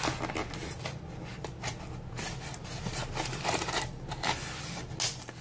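A knife cutting packing tape around a styrofoam shell, with the squeaks, crackles and scrapes of the foam as a hand grips and presses it. The clicks and scrapes come irregularly, with a few sharper ones in the second half.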